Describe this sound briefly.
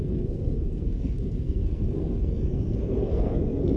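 Wind buffeting a GoPro's microphone while riding a bicycle at speed: a loud, steady low rumble.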